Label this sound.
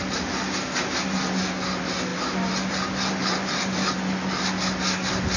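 sanding block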